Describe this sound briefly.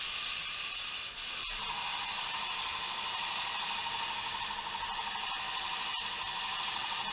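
Walcom Carbonio 360 Light HVLP spray gun with a 1.2 tip spraying clear coat at 33 psi, fan and fluid wide open: a steady air hiss.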